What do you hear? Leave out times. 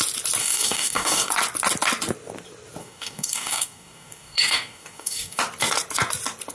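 Metal spoon stirring flour and water into a batter in a stainless steel bowl.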